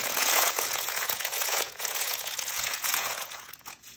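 Small plastic bags of diamond-painting drills crinkling as they are pulled out and handled by hand. The crinkling thins out near the end.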